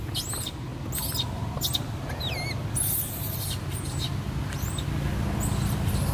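Baby long-tailed macaque crying: a string of short, high-pitched squeals that bend up and down, one wavering cry falling in pitch about two seconds in. A steady low rumble runs underneath.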